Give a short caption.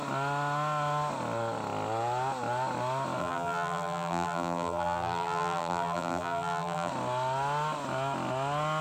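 Two-stroke chainsaw running at full throttle while cutting into the base of a tree trunk. Its engine note rises and dips again and again as the chain bites into the wood and frees up.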